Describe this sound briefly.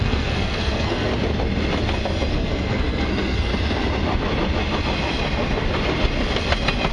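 Double-stack intermodal freight cars of a long train rolling past on the track, with steady wheel-on-rail noise that keeps on without a break.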